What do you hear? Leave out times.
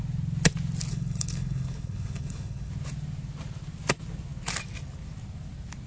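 A heavy blade chopping into soil and the base of a young bamboo shoot: several sharp knocks.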